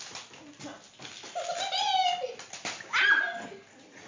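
High-pitched whining and squealing, without words, from girls with chocolate bars held in their mouths. There is a held whine about one and a half seconds in, and a shorter, sharper squeal near the end.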